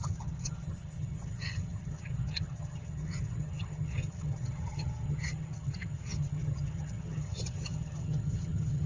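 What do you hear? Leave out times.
Macaque eating a ripe mango close to the microphone: wet smacking and chewing clicks over a low rumble, with a steady high insect whine behind.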